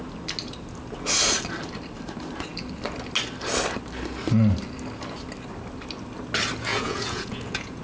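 Close-up eating sounds of Samyang instant noodles: short wet slurps and chewing in several bursts, with a light click about three seconds in and a brief low hum near the middle.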